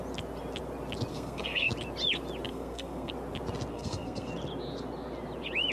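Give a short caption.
Baby porcupine gnawing bark off a twig: faint, scratchy clicks of its teeth on the wood.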